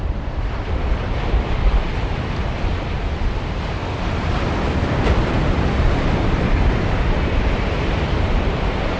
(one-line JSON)
{"title": "Silver Strand Coronado, CA, USA - Glassy Winter Surf, Silver Strand", "date": "2012-11-30 12:30:00", "description": "Chest high surf, no wind.", "latitude": "32.63", "longitude": "-117.14", "altitude": "2", "timezone": "America/Los_Angeles"}